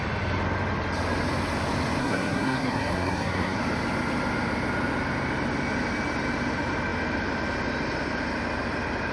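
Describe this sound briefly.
A pair of DB class 218 diesel-hydraulic locomotives running and drawing away.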